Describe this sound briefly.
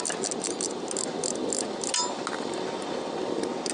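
Hand ratchet with a 6-point socket clicking in a quick, even run of ticks as it backs out a loosened bolt on the transmission's shift-linkage bracket. A few sharper metallic clinks come through among the ticks.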